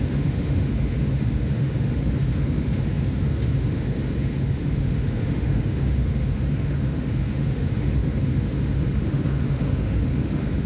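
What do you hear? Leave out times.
Boeing 737-800 cabin noise beside its CFM56-7B turbofan engine: a steady, even low rumble of the engine and airframe, heard from inside the cabin.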